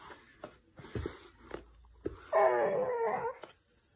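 A baby's short, wavering whine, high-pitched and lasting about a second, past the middle. A few soft taps come before it.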